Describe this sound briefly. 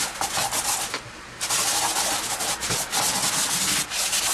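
Soft chalk pastel being rubbed by hand across paper to lay in a background. It makes a dry, scratchy hiss in quick back-and-forth strokes.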